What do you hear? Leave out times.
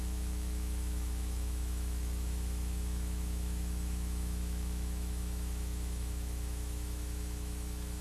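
Steady electrical mains hum with a few higher overtones and a faint even hiss, carried on the VHS tape transfer, with no other sound.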